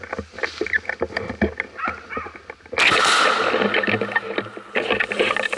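Footsteps crunching and rustling through dry fallen leaves and twigs, a stream of irregular crackles, with a louder, denser brushing rustle starting suddenly about halfway through.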